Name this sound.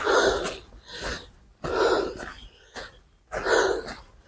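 breathing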